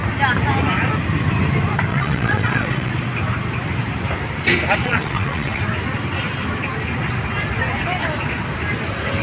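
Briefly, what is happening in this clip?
Indistinct background voices over a steady, noisy din of street ambience.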